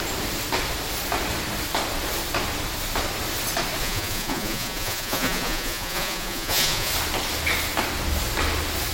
Ascolto il tuo cuore, città. I listen to your heart, city. Several chapters **SCROLL DOWN FOR ALL RECORDINGS** - “Outdoor market in the square at the time of covid19” Soundwalk
“Outdoor market in the square at the time of covid19” Soundwalk
Chapter LIV of Ascolto il tuo cuore, città. I listen to your heart, city.
Thursday April 23rd 2020. Shopping in the open air square market at Piazza Madama Cristina, district of San Salvario, Turin, fifty four days after emergency disposition due to the epidemic of COVID19.
Start at 11:27 a.m., end at h. 11:59 a.m. duration of recording 22’10”
The entire path is associated with a synchronized GPS track recorded in the (kml, gpx, kmz) files downloadable here:
Piemonte, Italia, 23 April